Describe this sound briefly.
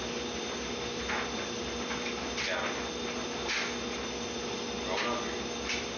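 Short, quiet words spoken now and then to a dog in training, about nine or ten brief sounds spread through, over a steady electrical hum in the room.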